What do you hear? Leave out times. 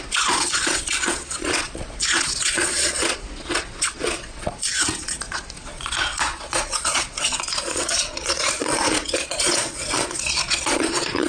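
Hard ice being bitten and chewed.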